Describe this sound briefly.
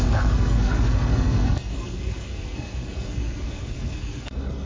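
Loud, steady low rumble of a moving vehicle heard inside the cabin.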